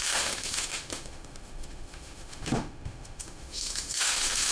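2015 Contenders football card pack wrappers being torn open and crinkled. The sound comes in several short bursts, the loudest near the end, with a single sharp click about two and a half seconds in.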